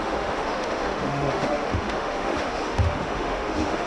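River water flowing with a steady rush, with a single low thump about three seconds in.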